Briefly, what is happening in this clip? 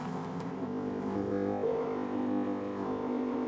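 Gen 3 Ford Raptor's 3.5-litre twin-turbo EcoBoost V6, heard inside the cab with the active exhaust in sport mode, accelerating hard.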